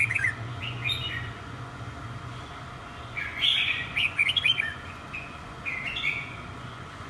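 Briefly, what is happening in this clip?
Red-whiskered bulbul chirping in short, scattered bursts over a steady low hum.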